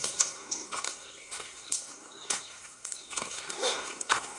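Hand mixing spiced fish pieces in a stainless steel bowl: soft wet squelches and scattered light clicks of fish and fingers against the metal. A brief pitched call sounds near the end.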